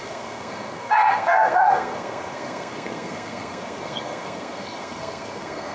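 A dog barking three times in quick succession, about one and a half seconds in.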